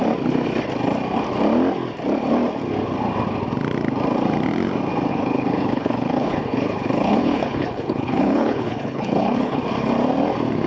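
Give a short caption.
Dirt bike engine under way from the rider's own helmet camera, its revs rising and falling with the throttle.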